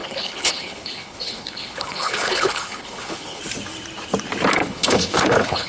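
Water lapping faintly in the bottom of a wooden boat where fish lie, then a run of loud splashes about four and a half seconds in as a hand reaches into the water among the fish.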